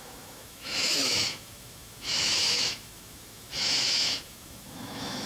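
Three short, soft in-breaths about a second and a half apart (the 'sip, sip, sip' of a yoga breathing exercise), followed about five seconds in by a fainter, longer breath out.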